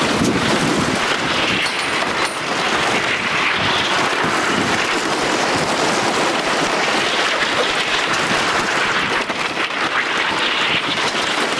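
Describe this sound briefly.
Wind rushing over the microphone while the Screechin' Eagle's wooden roller coaster train runs along the track with a steady rumble.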